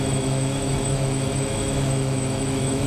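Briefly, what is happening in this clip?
DJI Phantom quadcopter's electric motors and propellers whining in flight, picked up by the GoPro mounted on the drone itself.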